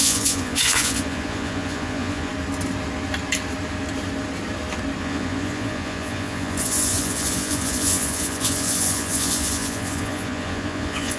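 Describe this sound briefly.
Aluminium foil crinkling and rustling in several bouts as it is handled and folded around a head of garlic, over a steady low hum.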